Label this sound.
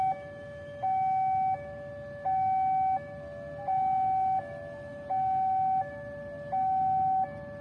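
crossing alarm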